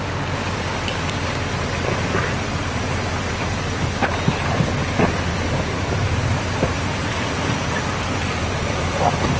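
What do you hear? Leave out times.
Shallow creek water rushing steadily over rocks, under the low running of a Nissan Titan XD's Cummins turbo-diesel V8 as the truck crawls through the creek at low speed.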